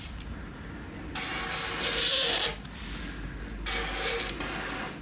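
Felt-tip marker drawn across paper in long strokes, a faint scratchy hiss. One stroke of over a second begins about one and a half seconds in, and a shorter one about four seconds in.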